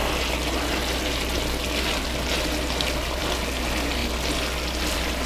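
Chicken pieces cooking in a stir-fry pan, a steady hiss of sizzling and simmering.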